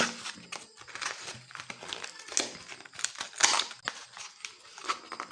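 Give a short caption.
A plastic courier mailer being torn open by hand and its cardboard box pulled out: irregular crinkling and ripping of plastic and card, coming in bursts.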